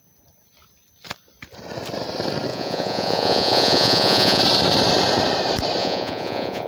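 An anar (flower-pot fountain firework) burning under a steel amplifier case: after a sharp click about a second in, a loud hissing, crackling rush of sparks starts, swells to a peak midway, and stops just before the end.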